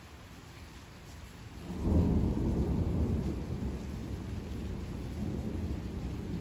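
Thunder: a low rumble breaks in suddenly about two seconds in, peaks at once and keeps rolling, over a steady hiss of rain.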